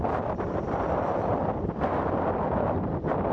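Steady rushing noise of wind on the microphone, the natural sound of outdoor field footage, with a few faint ticks.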